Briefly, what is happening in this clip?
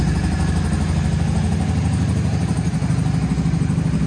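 Honda Forza Z (MF08) scooter's single-cylinder four-stroke engine idling steadily through an aftermarket muffler.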